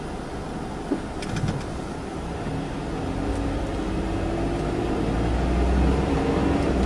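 Car engine and road noise heard from inside the cabin as the car pulls away from a stop. The engine note rises and the sound grows steadily louder over the second half. A few brief clicks come about a second in.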